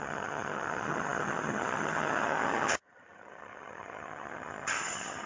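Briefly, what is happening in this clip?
Steady running noise of a utility boom truck's engine as the crew lifts a wooden pole onto a trailer.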